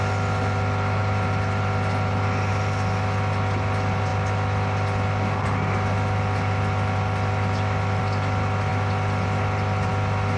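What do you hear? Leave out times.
Aquarium pump humming steadily over faint running water.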